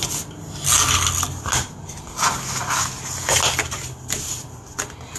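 Cardstock being handled and slid over a wooden desk, with irregular rustling and a couple of sharp clicks.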